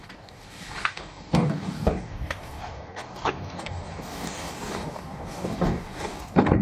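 Footsteps through dry grass with camera handling noise: irregular thumps and rustles, the loudest about a second in and near the end.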